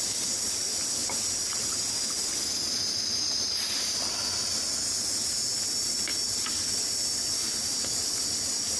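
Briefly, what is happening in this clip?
A steady, high-pitched chorus of insects, with a few sharp pops from the crackling wood fire under a simmering wok.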